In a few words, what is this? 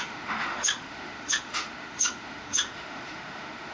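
squirrel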